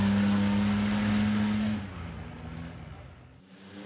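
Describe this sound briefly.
Dark blue Ford short-bed pickup's six-cylinder engine running steadily as the truck churns through deep mud.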